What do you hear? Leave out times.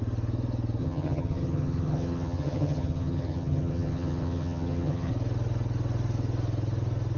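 ATV engine running.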